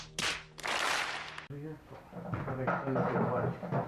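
Excited shouting and cheering voices, loud noisy yells in the first second and a half, then more voices, with a sharp knock about three seconds in.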